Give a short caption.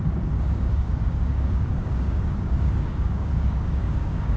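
Passenger train running along the track, heard from inside the carriage.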